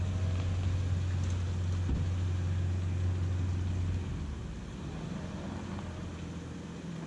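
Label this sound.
car engine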